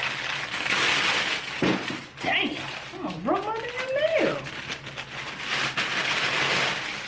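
Thin plastic packaging bag crinkling and rustling as it is torn open and pulled off a pair of boots. About halfway through comes a short rising, wavering vocal sound.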